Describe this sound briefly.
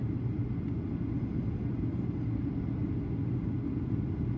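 Steady low drone of a Boeing 737-800 heard from inside the passenger cabin: its CFM56 engines and the air rushing past the fuselage, with faint steady tones above the rumble.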